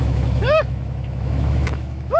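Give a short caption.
Dodge Ram 2500's diesel engine running steadily under load as it tows a stalled SUV through deep water on a strap.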